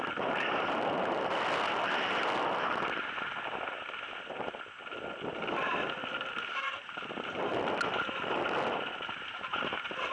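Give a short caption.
Marin X-Trail 6.7 mountain bike running fast down a rough, stony dirt trail: tyres crunching over loose stones and the bike and camera clattering over the bumps, the rolling noise surging and dropping with the terrain.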